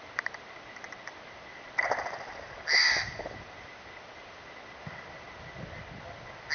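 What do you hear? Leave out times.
Steller's jay giving harsh, rasping calls.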